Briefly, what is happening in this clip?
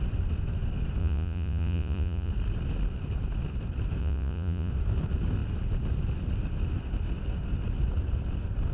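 Kawasaki Ninja 500R motorcycle riding at a steady road speed, its parallel-twin engine under loud wind noise buffeting the helmet-mounted camera's microphone.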